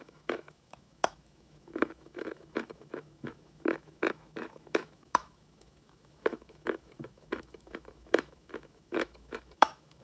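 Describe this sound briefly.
Close-up crunching and chewing of a hard, brittle chalk-like mineral bar.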